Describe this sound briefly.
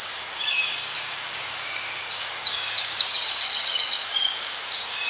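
Several songbirds chirping and trilling in the forest, with many short calls and repeated rapid trills throughout.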